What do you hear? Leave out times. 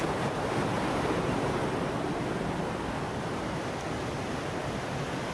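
Creek water rushing and splashing down small cascades between rocks, a loud, steady rush of water.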